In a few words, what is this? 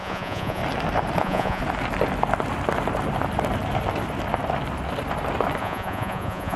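truck engine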